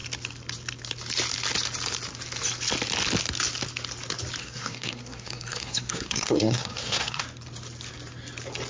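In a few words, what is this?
card pack wrapper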